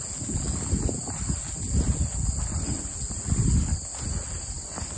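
A steady chorus of field insects, crickets or the like, keeps up a high even buzz, with irregular low rustling swells over it, loudest about two seconds in and again a little after three and a half seconds.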